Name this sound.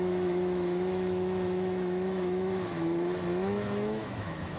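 snowmobile engine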